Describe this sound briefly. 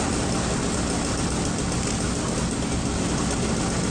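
Fire engine's diesel engine running steadily at a constant speed, driving its pump to supply the hose lines.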